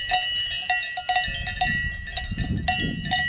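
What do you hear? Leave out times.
Cowbells on grazing cattle clanking irregularly, many overlapping strikes that ring on steady pitches.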